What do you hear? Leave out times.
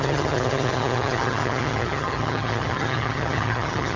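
Miniature park train approaching along its track and passing close by.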